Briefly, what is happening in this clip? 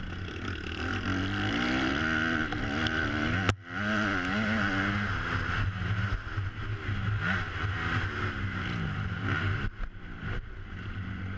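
Motocross bike engine heard close up from a camera on the bike's front fender, revving up and down over and over as the throttle is opened and closed through the corners and straights.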